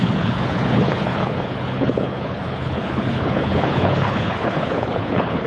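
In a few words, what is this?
city ambience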